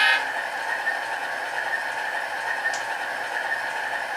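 Diesel locomotive sound from a Soundtraxx Tsunami AT-1000 sound decoder in an HO-scale Kato AC4400CW, played through two small cell-phone speakers wired in series; a steady, thin engine sound with almost no bass, and a brief louder tone at the very start, as the speaker is function-tested.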